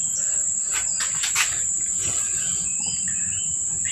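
Steady high-pitched drone of insects, such as crickets, with a few light clicks about one and a half seconds in and some short chirps in the middle.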